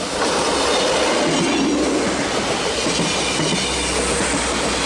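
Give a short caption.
A train passing close by at speed.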